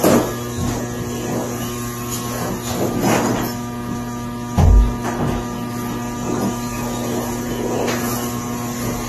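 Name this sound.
mains hum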